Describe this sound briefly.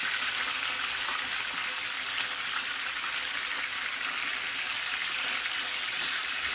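Chicken leg quarters sizzling steadily in hot oil in an electric frying pan as they brown.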